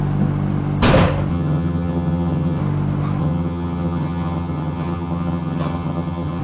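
Steady hum of a tram's electrical equipment as it stands at a stop, heard from inside the car, with several constant tones. About a second in comes one short, loud burst of noise.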